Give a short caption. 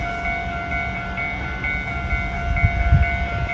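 Train approaching on the line: a low rumble of wheels on rail that grows louder.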